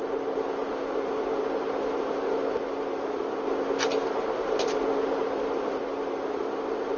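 Steady hum with a constant low tone over a noisy haze, broken by two short sharp clicks less than a second apart near the middle.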